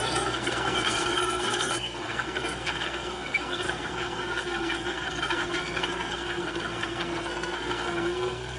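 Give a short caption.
Small crawler bulldozer's diesel engine running.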